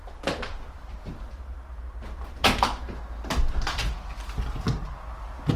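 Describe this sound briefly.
Footsteps on an old, debris-strewn wooden floor.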